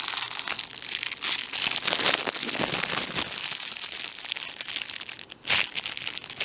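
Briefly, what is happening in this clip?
Clear plastic packaging bags crinkling and crackling as they are handled and opened.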